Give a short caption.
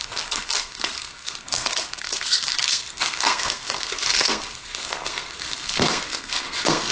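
Plastic bubble wrap crinkling and crackling as it is cut open with scissors and pulled apart by hand, in irregular bursts with several louder stretches.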